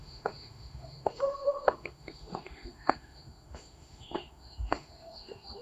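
Footsteps on a dirt and stone garden path, as irregular soft knocks, with an insect chirping in a steady high pulsing tone behind them.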